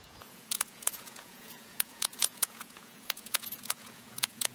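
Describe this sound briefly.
Flint arrowhead being pressure-flaked with a hand-held pressure flaker: an irregular run of sharp clicks and ticks as small flakes snap off the edge.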